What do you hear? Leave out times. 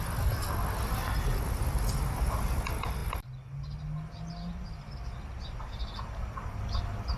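Outdoor ambience: a steady low rumble with a few light clicks.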